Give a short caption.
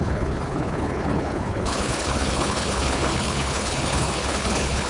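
Helicopter cabin noise, the engine and rotor heard from inside the cockpit on landing.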